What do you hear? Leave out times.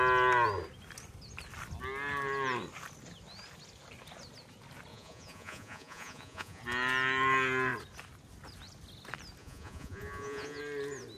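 Herd of cattle mooing: about six separate moos.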